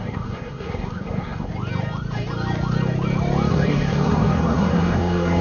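Hearse siren wailing in quick up-and-down sweeps, about two a second. From about halfway through, a steady low drone grows louder beneath it.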